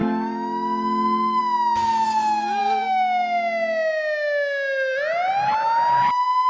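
Emergency-vehicle siren wailing: the pitch rises, falls slowly for about four seconds, then rises quickly again about four and a half seconds in. A held piano chord under it fades out about three and a half seconds in, and two short bursts of hiss come about one and a half seconds in and again about four and a half seconds in.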